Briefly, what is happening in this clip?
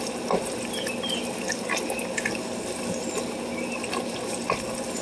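Wooden spoon stirring a thick chicken-and-rice mixture in an enamelled Dutch oven, with a few light knocks of the spoon against the pot.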